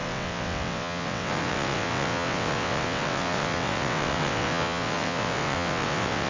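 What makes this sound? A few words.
river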